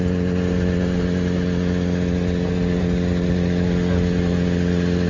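Suzuki Bandit motorcycle's inline-four engine held at a steady high highway cruising speed, a constant drone under rushing wind and road noise.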